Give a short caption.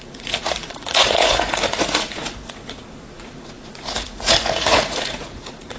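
Foil trading-card pack wrappers crinkling and being torn open by hand, in several bursts.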